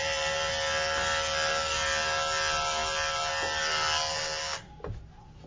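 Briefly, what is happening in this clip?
Cordless dog grooming clipper running steadily as it shaves through matted fur.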